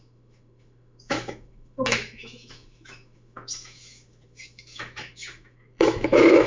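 Chips rattling and clicking in a cardboard chip tube as it is shaken and tipped over a hard taco shell, then two loud knocks about a second apart near the end.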